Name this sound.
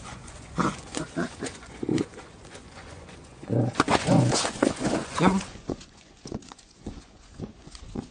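puppy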